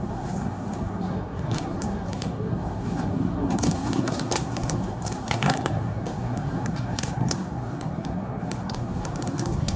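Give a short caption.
Foil wrapper of a Pokémon card booster pack crinkling and tearing as it is opened, with the trading cards being handled and shuffled.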